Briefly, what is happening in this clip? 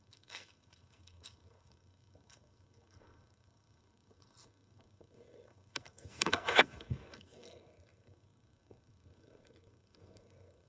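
Crinkly rustling and crackling of packaging being handled close by, in irregular bursts.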